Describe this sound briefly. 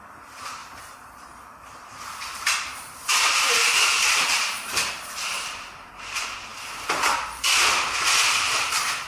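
Metal chainmail jingling and rattling in several bursts as the mail shirt is dragged off over the head.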